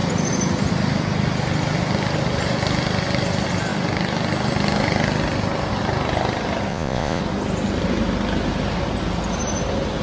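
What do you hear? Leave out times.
A youth mini 120 snowmobile engine running in a steady drone as the sled rides through the woods.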